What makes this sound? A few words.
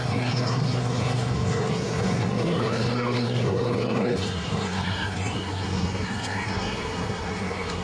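birds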